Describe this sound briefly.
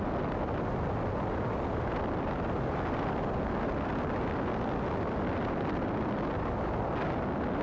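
Wind rushing over a camera microphone during a descent under a tandem parachute canopy.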